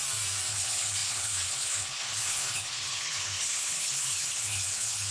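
Hand-held angle grinder grinding metal under load, throwing sparks: a loud, steady grinding hiss with a motor whine.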